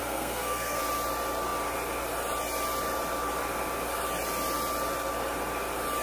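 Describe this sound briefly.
Handheld electric hair dryer running steadily while drying hair, a continuous rush of air with a steady high whine from its motor.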